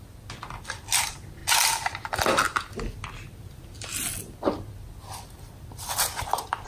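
Hands pressing and working slime mixed with clay and glitter, making irregular sticky crackles with a few sharp pops, loudest about one and a half seconds in and again about six and a half seconds in.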